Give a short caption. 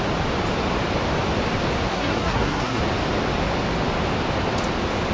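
Steady outdoor ambience.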